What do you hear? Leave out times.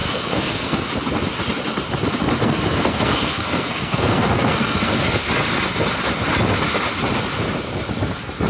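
Millat Express passenger train running at speed, heard from a coach window: wheels on the rails with a dense, irregular clatter over the track.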